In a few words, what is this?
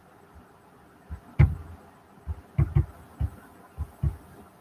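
thump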